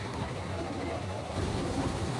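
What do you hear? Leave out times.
Multi-head computerized embroidery machine running, its many needle heads stitching at high speed in a rapid, steady mechanical rattle over a low motor hum.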